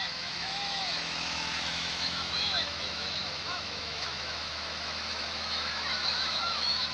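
A loaded diesel dump truck's engine labouring up a steep climb, a steady low drone that grows stronger about halfway through as the truck comes closer. Onlookers' voices call out over it.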